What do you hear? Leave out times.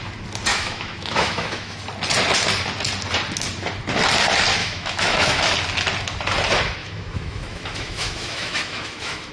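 Excess marine-grade cast vinyl wrap being peeled by hand off a boat hull along a scored cut line, coming away in irregular noisy bursts with quieter pauses between.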